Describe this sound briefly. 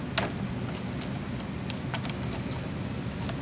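Small, sparse clicks and ticks of a screwdriver turning a mounting screw into an air-bearing tonearm's base, metal tool on the screw head.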